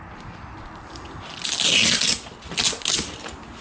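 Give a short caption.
Nylon straps and fabric of a soft motorcycle saddlebag being handled.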